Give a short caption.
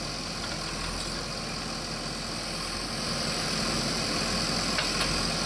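JCB backhoe loader's diesel engine running as the backhoe arm digs into earth, the sound broken by two abrupt cuts.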